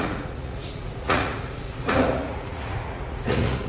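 Handling noise as the pendulum bobs and threads are taken hold of at a metal frame: four brief rustling, scraping sounds spread across the few seconds.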